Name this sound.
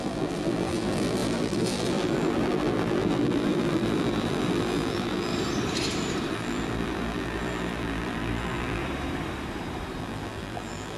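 vehicle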